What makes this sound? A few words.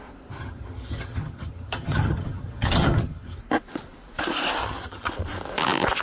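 footsteps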